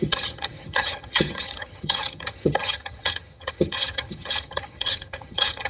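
Quarter-inch drive ratchet clicking in quick runs, about three strokes a second, as it runs in and tightens the small 7 mm screws holding a plastic MAP sensor in place.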